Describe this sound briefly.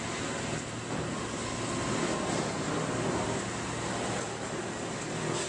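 Sawmill production line running: steady mechanical clatter of chain and roller conveyors carrying timber, with frequent knocks and a hum that comes and goes several times.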